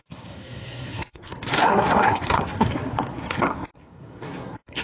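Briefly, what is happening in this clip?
Plastic food containers and yogurt cups being set into a refrigerator drawer, with knocks, clatter and rustling. It comes in short stretches that cut off suddenly several times.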